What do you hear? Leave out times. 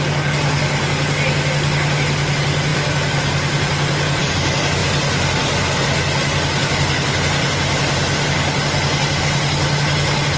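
Steady low mechanical hum of a motor or engine running at an even speed, unchanged throughout.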